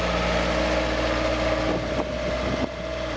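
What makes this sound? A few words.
skid steer engine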